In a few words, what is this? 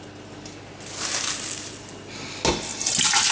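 pouring liquid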